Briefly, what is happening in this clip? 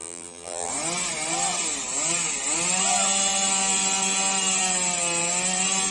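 Chainsaw running hard as it cuts into a palm tree.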